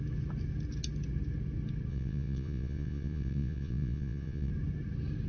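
Steady low background hum of a small room, with one sharp faint click about a second in as steel calipers are handled.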